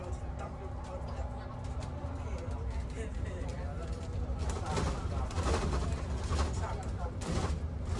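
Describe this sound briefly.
Cabin noise inside a moving Alexander Dennis Enviro500EV battery-electric double-decker bus: a steady low road rumble with rattling from the interior fittings and a steady hum from the electric drive.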